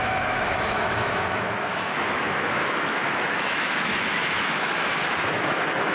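Ice hockey play heard in a reverberant ice hall: a steady wash of skate blades scraping the ice and sticks working the puck in front of the goal. A held tone with overtones fades out about a second in.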